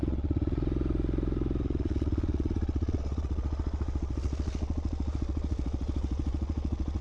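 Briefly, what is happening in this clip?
Honda XR400 single-cylinder four-stroke dirt bike engine pulling hard at steady revs to carry momentum over an obstacle.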